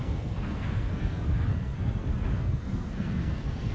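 Strong wind buffeting the microphone: a loud low rumble that rises and falls in gusts, with breaking surf faint underneath.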